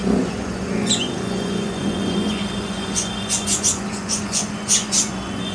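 Steady low electrical hum of aquarium pumps and filters. Over it come a short falling chirp about half a second in and a quick run of high-pitched chirps or squeaks in the second half.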